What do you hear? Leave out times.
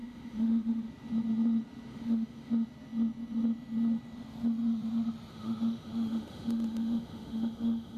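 Webasto diesel heater running in its startup stage, before full load.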